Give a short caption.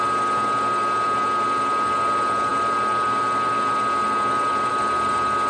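Milling machine spindle running steadily with a high whine while holes are bored and chamfered in bar stock.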